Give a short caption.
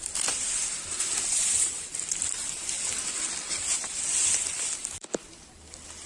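Hand pruning shears snipping off unwanted shoots of a young tree sapling.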